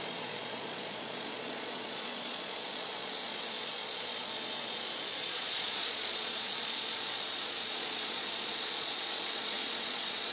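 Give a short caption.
Hydraulic rock drill on a tunnel bolting rig's boom drilling a rock-bolt hole into the tunnel wall: a loud, continuous drilling noise over a steady machine hum.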